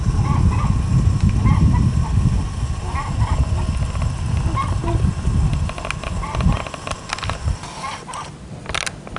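Domestic fowl calling in short, repeated calls, roughly one every half second to a second, over a steady low rumble. A sharp click near the end.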